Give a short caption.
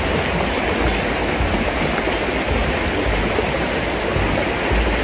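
Shallow river riffle rushing steadily: a continuous, even hiss of flowing water, with a low rumble underneath.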